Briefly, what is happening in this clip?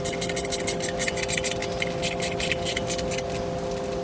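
Light, rapid metallic clicking and clinking as the bolts clamping the inverted air-hydraulic jack to the shop press's top crossmember are tightened by hand. A faint steady hum lies underneath.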